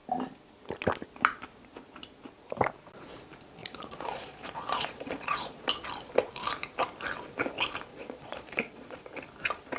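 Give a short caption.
Close-miked eating sounds.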